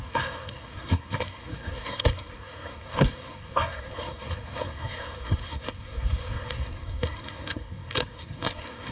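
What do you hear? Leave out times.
Long-handled digging hoe chopping into soil at the base of a spring bamboo shoot to dig it out: about nine sharp, irregularly spaced strikes, with soil and leaf litter rustling between.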